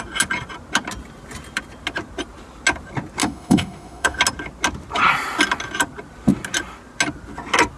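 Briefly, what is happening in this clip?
Open-end wrench clinking against the nut and steel body of a quick-disconnect sway bar link as it is turned a little at a time: an irregular run of sharp metal clicks and taps.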